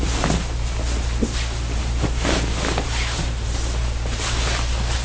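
Scattered soft rustles and shuffles of people moving about and handling a patient on a padded table, over a steady low hum, with the most distinct handling noise near the end.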